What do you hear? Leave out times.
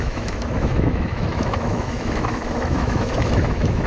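Wind rushing hard over an action camera's microphone on a mountain bike descending a dirt trail, with tyres crunching on gravel and frequent short knocks and rattles from the Mondraker Dusk RR bike over the rough ground.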